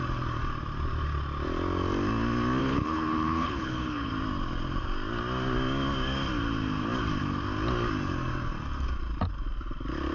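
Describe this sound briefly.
Husqvarna 350 FC four-stroke single-cylinder dirt bike engine being ridden hard, its pitch rising and falling over and over as the throttle is worked and it shifts through the gears.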